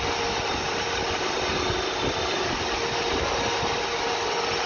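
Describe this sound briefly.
iRobot Roomba i7 robot vacuum running while sitting in place: a steady motor hum with a thin high whine above it.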